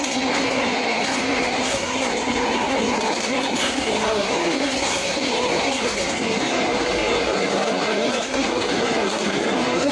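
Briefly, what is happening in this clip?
Ship-to-shore container crane's hoist and trolley machinery running as a container is lifted from a ship's hold and carried out over the dock, heard from the operator's cab: a steady clatter and rattle, with a high whine that comes and goes a few times.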